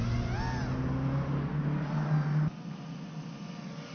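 FPV quadcopter's brushless motors running, the pitch rising and falling with the throttle, then cutting off suddenly about two-thirds of the way through.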